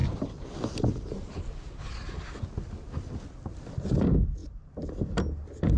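Knocks and rubbing on a kayak as it is paddled: a louder, longer knock about four seconds in and a quick run of several knocks near the end.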